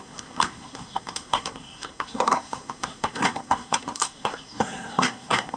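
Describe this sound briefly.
Irregular small clicks and taps of a screwdriver driving small crosshead screws into the plastic base of a soup maker, with hands handling the plastic; the screws are not being over-tightened.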